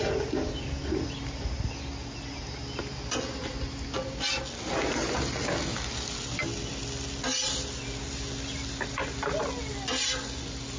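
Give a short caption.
Diced potatoes sizzling on a hot steel Blackstone flat-top griddle, with a metal spatula scraping across the steel several times as the home fries are scooped up.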